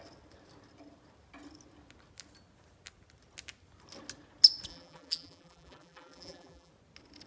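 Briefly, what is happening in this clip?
Budgerigar pecking and nibbling at a wooden perch toy: scattered small clicks and taps, with one sharper click late on.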